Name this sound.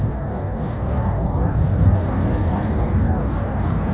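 insects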